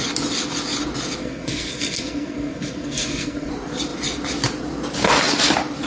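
Wire balloon whisk stirring a dry flour mix in a ceramic bowl: a soft, repeated rubbing and scraping. Just before the end a short clink as the whisk is laid down in the bowl.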